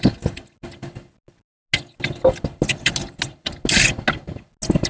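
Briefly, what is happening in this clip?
Intermittent handling noises of foam pieces and a glue can being worked on a motorcycle seat base.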